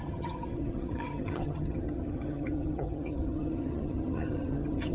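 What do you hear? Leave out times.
Steady mechanical hum of several even tones.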